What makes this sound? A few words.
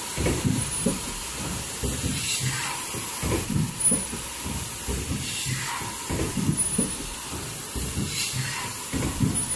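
mask machine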